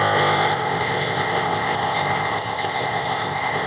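Mount Baker ore-milling system running steadily: a constant motor hum with the shaker table vibrating and water washing the ground ore slurry across its deck.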